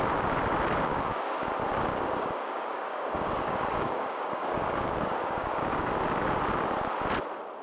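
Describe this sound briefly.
Airflow buffeting the onboard camera's microphone on an RC flying wing in a fast, low glide.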